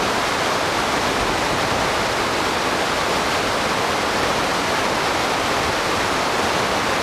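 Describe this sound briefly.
Large twin waterfall pouring down a rock face into whitewater rapids. It makes a steady, loud, unbroken rush of falling and churning water.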